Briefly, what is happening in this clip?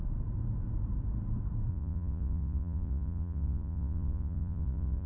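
Dacia Jogger with a 1.0-litre three-cylinder turbo petrol engine (TCe 110) driving at a steady pace: a constant low rumble of engine and road noise, with a faint steady whine above it.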